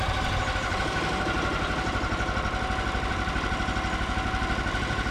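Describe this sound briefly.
An engine idling steadily, its low note shifting a few times.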